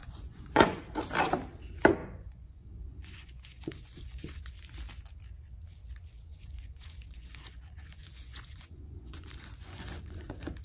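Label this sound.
paper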